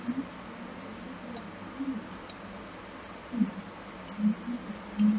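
Computer mouse clicking, about six short sharp clicks spaced irregularly, two in quick succession at the start, over a steady faint hiss.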